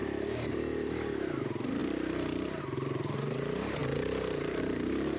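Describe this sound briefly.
Kawasaki KLX dirt bike's single-cylinder four-stroke engine, big-bored to 170cc, revving up and down in repeated short blips of throttle.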